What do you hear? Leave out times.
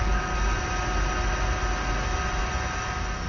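Hydrogen dispenser nozzle being handled and locked onto a Toyota Mirai's fuel receptacle, with several sharp clicks and knocks.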